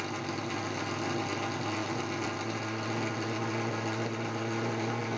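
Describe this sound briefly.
Pulse-jet thermal fogging machine running with a loud, steady buzzing drone as it blows insecticide fog.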